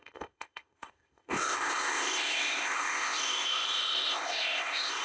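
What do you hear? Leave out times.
A few sharp clicks as clamps are set.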